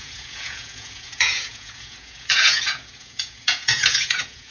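Metal spoons scraping and clanking against a stainless steel sauté pan as pasta is tossed: about five short, sharp scrapes from about a second in, over a faint sizzle.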